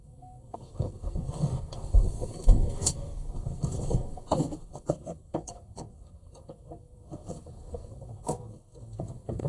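Scattered clicks, knocks and rustles of hands working at the exhaust pipe clamp of a Truma Combi heater, freeing the pipe from the unit, with a few sharper clicks in the middle and near the end.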